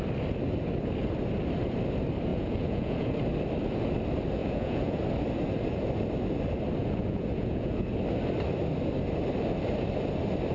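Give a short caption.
Mountain bike riding downhill on a dirt and gravel fire road: steady rushing wind noise on the camera microphone mixed with tyre rumble, with no breaks or distinct impacts.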